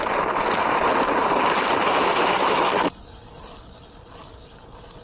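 A loud, steady rushing hiss that cuts off abruptly about two and a half seconds in. After it, a hand ice auger grinds faintly as it bores into the ice.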